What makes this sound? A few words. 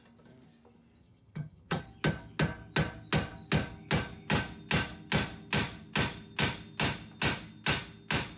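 hammer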